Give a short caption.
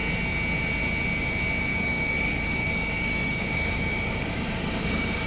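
Helicopter running steadily in flight, heard from on board: a steady high whine over a low rumble.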